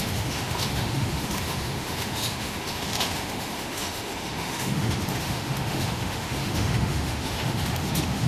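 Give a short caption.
Rain falling on a flat concrete rooftop, a steady dense patter of drops, with low rumbles swelling now and then.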